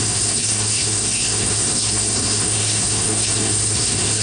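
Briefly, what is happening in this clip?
Podiatry nail drill with a built-in water-and-alcohol spray switching on and running steadily as its burr files down a thick toenail: a loud spray hiss over the motor's steady hum.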